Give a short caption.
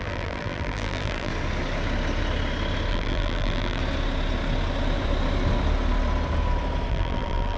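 Diesel engine of a long-hood Peterbilt semi tractor hauling a curtain-side trailer, rumbling as it pulls through a turn and gets louder as it passes close.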